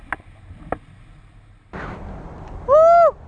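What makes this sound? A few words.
wind noise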